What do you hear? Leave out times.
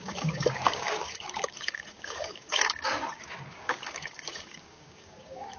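Wet mud and sand squeezed and crumbled by hand, with clumps and grit dropping and splashing into a basin of muddy water: irregular wet crackles, splats and trickles, with a couple of duller thuds.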